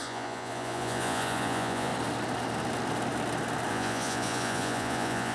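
Air conditioner condenser unit switching on, fitted with a new fan motor and run capacitor: a steady low electrical hum and the rush of the condenser fan spinning up over about a second and a half, then running steadily.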